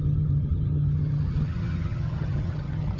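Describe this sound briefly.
An 80 Series Toyota LandCruiser's engine working under load as the four-wheel drive crawls up a steep, rutted dirt track. The revs rise and fall, with scattered clicks and clatter from stones and the vehicle.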